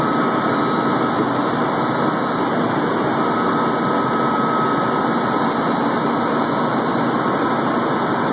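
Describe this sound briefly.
Helicopter in flight heard from inside the cabin.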